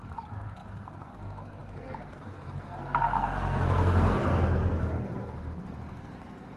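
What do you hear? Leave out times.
Street traffic.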